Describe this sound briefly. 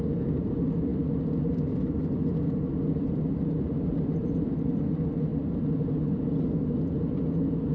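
Steady cabin noise of an Airbus A320 in flight, heard from a window seat beside the wing: an even low rumble of the jet engines and rushing air that does not change.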